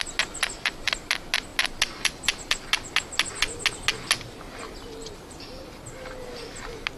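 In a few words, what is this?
flint and pyrites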